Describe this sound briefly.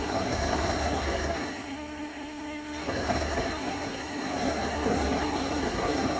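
Workshop machine tool running steadily.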